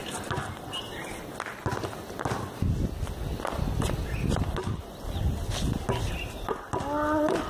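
A basketball striking the backboard and rim and bouncing on a concrete court: about nine sharp knocks at irregular intervals. A short voice sounds near the end.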